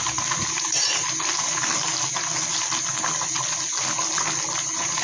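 Chopped leafy greens boiling hard in a pot of water on a gas burner at full flame: a steady bubbling hiss, with one light click about a second in.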